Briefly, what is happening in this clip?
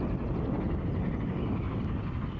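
Bulleid West Country class 4-6-2 steam locomotive no.34070 Manston working hard with a train, its exhaust a heavy, steady low rumble.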